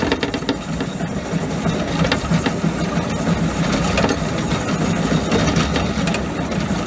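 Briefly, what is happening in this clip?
Miniature steam locomotive running along the track, heard from the cab. A steady hiss and running noise, with frequent clicks and rattles from the wheels and running gear on the rails.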